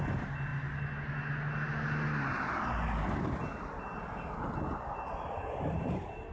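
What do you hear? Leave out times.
A car swishes past over the crossing while the crossing bell dings steadily.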